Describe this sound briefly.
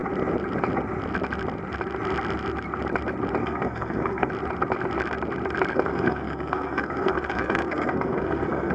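Steady rushing of wind and road noise picked up by a camera riding on a road bicycle in motion.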